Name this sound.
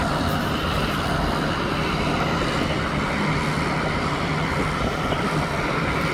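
traffic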